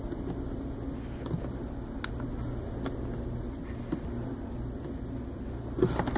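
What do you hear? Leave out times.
A few sharp clicks of cutters squeezing the hose clamps on the pump's hose fittings, over a low steady hum.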